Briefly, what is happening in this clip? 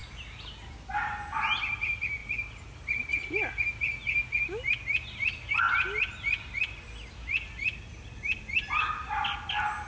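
Wild birds singing and chirping, with repeated rapid trills and shorter lower-pitched calls.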